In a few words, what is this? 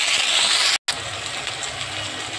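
frying onions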